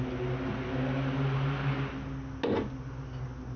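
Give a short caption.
A car hood being released and lifted.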